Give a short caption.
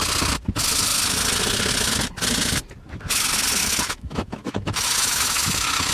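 Sandpaper on a sanding block rubbed back and forth over the steel blade of a Silky pruning saw, wet with WD-40: a rough, hissing scrape in long runs of strokes, broken by several short pauses.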